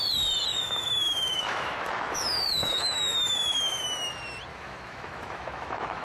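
Fireworks: two long whistles falling in pitch, one after the other, with a crackling burst, a sharp bang about three seconds in, and crackle that fades away near the end.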